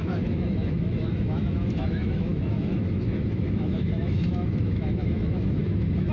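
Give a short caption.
Steady jet-engine and airflow noise inside an airliner cabin on final approach, a deep, even noise that holds without a break as the plane comes down to the runway.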